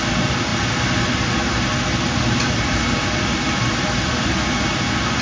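Steady low hum and hiss of kitchen background noise at a gas stove.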